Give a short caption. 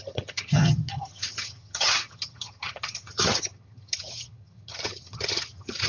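Gift-wrapping paper being torn and crumpled in irregular rustling bursts.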